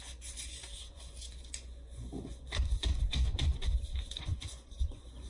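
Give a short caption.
A sheet of paper being folded and creased by hand on a desk: soft rustling and sliding of the paper.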